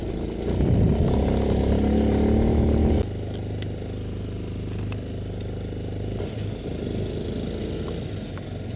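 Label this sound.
buggy engine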